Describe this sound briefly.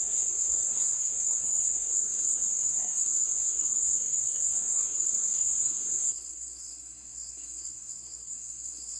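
Night-time insect chorus.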